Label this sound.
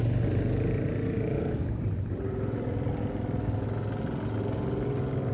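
motorcycle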